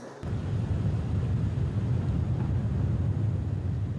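Steady low rumble with a light hiss of outdoor ambient noise, cutting in abruptly about half a second in.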